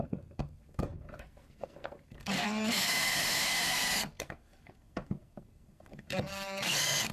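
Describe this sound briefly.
Power screwdriver driving a light switch's mounting screws into a metal electrical box.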